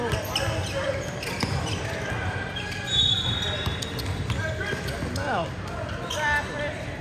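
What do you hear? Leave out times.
Basketball being dribbled and bouncing on a hardwood gym court during a game, a run of repeated thuds, with players and spectators calling out around it in the gym.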